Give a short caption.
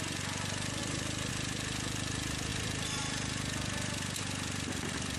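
Skoda Octavia's 1.8 TSI turbocharged four-cylinder (EA888) engine idling steadily, started to check whether an ignition coil swap has cured a misfire.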